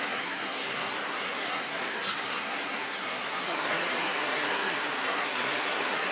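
Steady outdoor rushing hiss of the forest air, with one short high bird chirp about two seconds in. The hiss grows slightly louder just before four seconds in.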